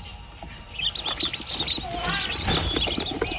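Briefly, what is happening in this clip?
A flock of young blue-breasted quail (king quail) feeding, with frequent short high peeps and chirps and a few gliding calls, over light pecking and scratching in the bedding.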